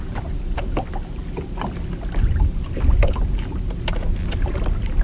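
Small waves lapping and slapping against a boat hull, with wind rumbling on the microphone. Scattered small clicks and knocks run through it, with one sharper click about four seconds in.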